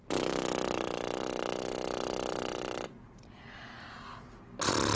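A woman's lip buzz (lip trill): air pushed out from the stomach muscles makes her loosely closed lips flutter, held on one steady pitch for nearly three seconds. Near the end a louder, rough breathy sound starts.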